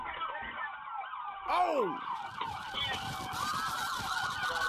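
Several police car sirens wailing over one another, their pitches rising and falling out of step, with one louder falling sweep about two seconds in.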